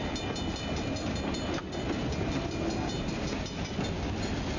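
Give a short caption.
New England Central freight train's boxcars rolling past close by: a steady rumble and clatter of steel wheels on the rails.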